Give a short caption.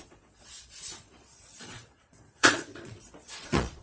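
Cardboard retail box being opened and handled: irregular knocks and scrapes.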